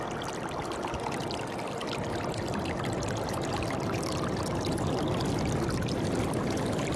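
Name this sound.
ocean waves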